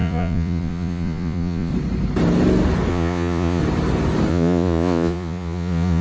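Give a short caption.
2018 Suzuki SV650's 645 cc 90-degree V-twin with a full Yoshimura exhaust, run on a chassis dyno.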